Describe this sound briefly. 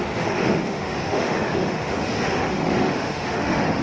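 Steady din of heavy diesel machinery running: a concrete mixer truck and a piling rig at work.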